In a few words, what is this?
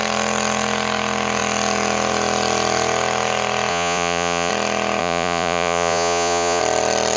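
tractor engine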